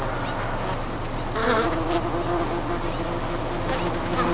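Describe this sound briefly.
Honey bees buzzing at a hive entrance.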